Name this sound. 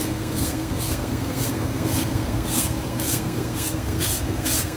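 pastel applicator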